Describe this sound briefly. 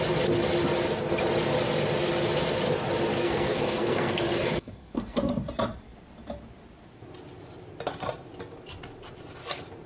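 Kitchen tap running steadily onto sweet potatoes being washed in a stainless-steel sink.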